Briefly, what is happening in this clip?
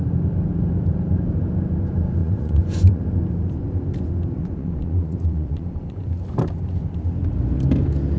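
Steady low rumble of road and engine noise inside a moving Toyota sedan's cabin.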